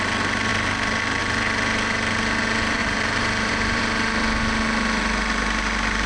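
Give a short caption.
X-Cell 60 radio-controlled helicopter's nitro glow engine and rotor drivetrain running steadily in flight, recorded from on board the helicopter, with a whine of several fixed tones.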